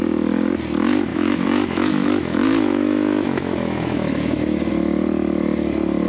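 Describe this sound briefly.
Motorcycle engine running and being ridden, its pitch rising and falling over and over as the throttle is worked.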